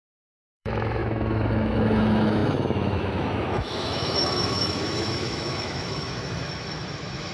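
Aérospatiale Alouette III and Gazelle turbine helicopters flying overhead: steady rotor and engine noise starting about a second in, with a high steady whine from about four seconds in, slowly fading.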